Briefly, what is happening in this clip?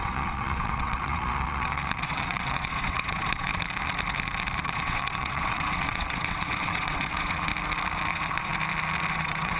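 Racing go-kart engines running hard on track, their pitch rising and falling as the karts accelerate and slow through the corners.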